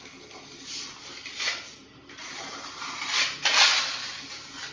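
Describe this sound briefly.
Metal putty knife scraping filler, in spaced strokes of spreading and scraping against the wall.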